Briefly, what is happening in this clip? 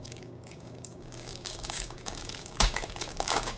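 Foil trading-card pack wrapper crinkling and rustling as a pack is pulled from the box and handled.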